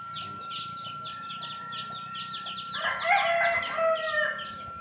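A rooster crows once, starting about three seconds in. Behind it, a high chirping repeats evenly at about four strokes a second.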